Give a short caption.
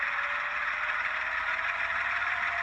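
Recorded diesel engine sound of a GE ES44AC from an ESU LokSound 5 decoder, played through the HO scale model's small onboard speakers as the throttle is raised: a steady engine drone with a whine that rises slowly in pitch.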